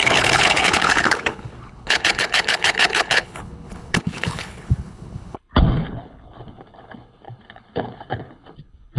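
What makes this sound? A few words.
impacts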